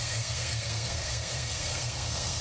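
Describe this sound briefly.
Boeing 757 jet engines running at taxi power as the airliner rolls past close by: a steady jet roar with a high turbine whine.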